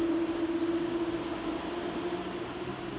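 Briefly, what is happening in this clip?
Electric train accelerating, its traction motors whining in one tone that rises slowly in pitch as it gathers speed, over the rumble of the train.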